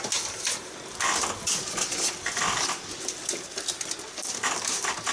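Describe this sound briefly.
Vinyl tape being pulled off the roll and wound around air-conditioner copper pipes: scattered crackles and clicks.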